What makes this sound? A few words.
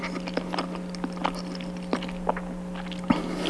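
chewing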